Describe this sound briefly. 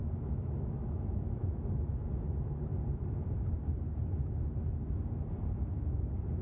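Steady low road noise inside a moving car's cabin at cruising speed: tyres, engine and wind blended into an even hum.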